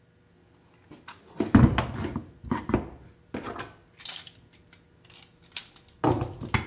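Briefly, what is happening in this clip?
Tools, a metal dowel jig and pine boards being handled on a wooden workbench: irregular knocks, clinks and rattles.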